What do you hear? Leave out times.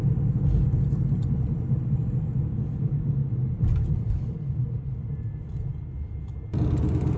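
Car engine and road noise heard from inside the cabin while driving.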